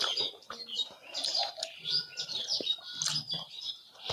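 Wet, sticky sounds of a bare hand mixing rice with fish curry, then lip smacks as a mouthful is eaten, with many short high chirps and clicks throughout.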